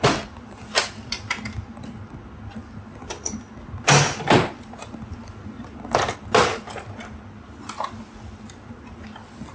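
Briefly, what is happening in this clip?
Irregular clicks and knocks of parts being handled on a Fuji Xerox ApeosPort C4570 printer while its old IBT cleaner assembly is removed. A few louder knocks stand out among the smaller clicks.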